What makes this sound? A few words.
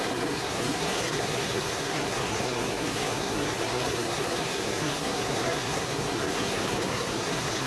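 light aircraft engine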